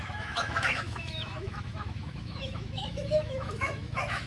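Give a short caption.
A mixed flock of chickens clucking and calling while feeding, with roosters crowing among them.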